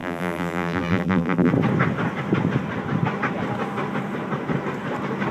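Train rolling slowly downgrade under dynamic braking, its wheels clicking over the rail joints about three to four times a second, with a faint hiss.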